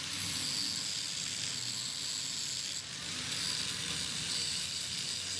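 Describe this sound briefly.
Angle grinder's abrasive disc grinding the steel of a truck's front axle at the kingpin eye.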